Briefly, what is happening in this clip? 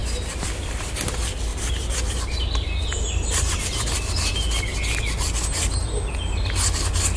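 Continuous rubbing and scraping, a dense run of short rasping strokes, with a few small birds chirping in the background.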